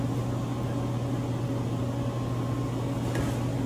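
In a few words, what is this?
machine hum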